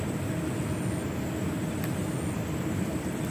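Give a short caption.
Steady low rumble of wind buffeting a phone's microphone.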